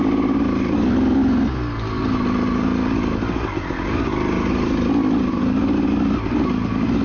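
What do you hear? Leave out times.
Honda CR250R two-stroke single-cylinder dirt bike engine under way, loud and revving up and down as the throttle is worked.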